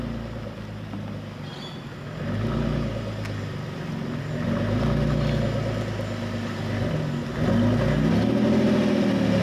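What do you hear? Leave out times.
Holden VE Commodore's exhaust as the car pulls in and runs.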